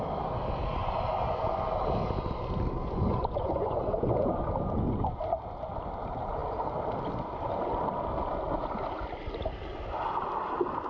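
Muffled underwater noise: water rushing and gurgling against a camera held underwater, a steady hiss with no clear tones.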